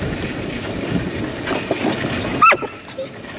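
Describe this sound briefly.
Wind on the microphone and a bicycle towing a dog trailer rolling over pavement, a steady rumble with small rattles.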